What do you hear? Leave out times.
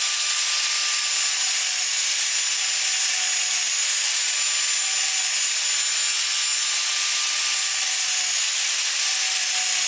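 Angle grinder starting up and running at a steady high whine while its disc grinds scalloped facets into the rim of a wooden bowl.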